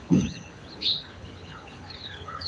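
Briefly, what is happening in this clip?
Small birds chirping and twittering, many short quick chirps overlapping.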